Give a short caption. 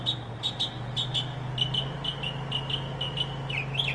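Northern mockingbird singing: a long run of varied high phrases, each note shape repeated several times in quick succession, over a steady low hum.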